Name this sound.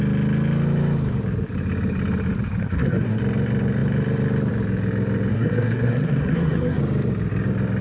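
vehicle engine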